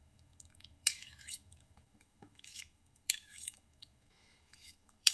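Metal fork and spoon scraping and clinking against a ceramic plate while spaghetti is twirled and sauce is spooned on: three sharp scrapes, about half a second in, midway and near the end, over a faint low hum.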